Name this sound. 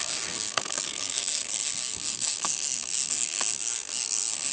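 fishing reel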